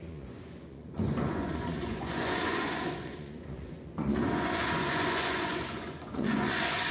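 Urinal flushing through its chrome flush valve: rushing water starts suddenly about one and a half seconds in and surges twice more as it washes the bowl.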